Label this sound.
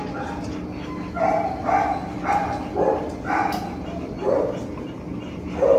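dog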